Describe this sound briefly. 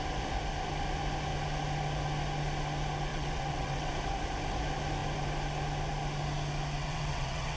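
Twin turboprop engines and propellers of a Short SC.7 Skyvan heard inside the cockpit in flight.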